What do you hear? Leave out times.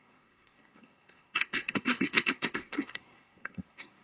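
Screwdriver tip scraping and picking caked grime out of an electric motor's field-coil housing. A few faint scratches.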